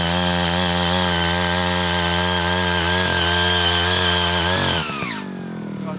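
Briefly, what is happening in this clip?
Ching Yee CY80 5 HP power tiller's small engine running steadily under load as its rotary tines churn the soil, the pitch wavering slightly as the load changes.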